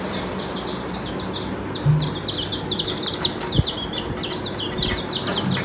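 Young chicks peeping in a wire cage: a rapid, continuous run of short, high, down-curving peeps, several a second, growing busier after about two seconds. A soft knock sounds near the middle.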